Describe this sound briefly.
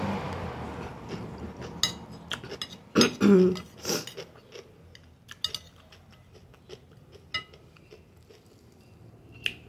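Close-up eating sounds: chewing and biting of a fried pork chop and rice, with scattered short clicks of a fork and spoon against the plate.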